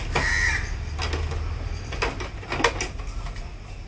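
Clicks and taps of hands working the body clips and plastic body of a Traxxas Slash RC truck, four sharp clicks spread over the few seconds. A short harsh bird call sounds about half a second in.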